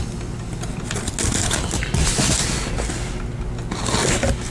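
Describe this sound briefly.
Handling noise as a sealed case of card boxes is opened: scattered knocks and clicks.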